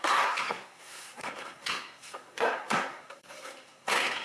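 Honda Odyssey's plastic rear cargo-sill trim panel being pulled up, its retaining clips popping loose in a series of sharp snaps, with plastic rubbing and scraping in between.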